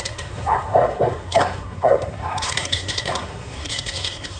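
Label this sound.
dog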